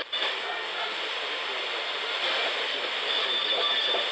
Kabul, Tahimani, 8th street, FM radio frequency searching...